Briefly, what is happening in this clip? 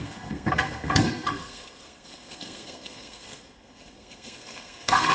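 Plastic wrapping rustling and crinkling as loose metal parts and hardware are unwrapped, with light clinks and knocks of the parts.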